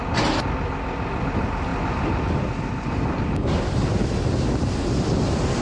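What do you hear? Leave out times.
Heavy farm machinery engine running steadily under load, with wind on the microphone.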